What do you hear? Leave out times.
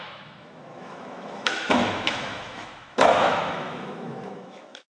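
Skateboard on concrete: wheels rolling between a series of sharp cracks and slams from tail pops and landings, each with a short ringing echo.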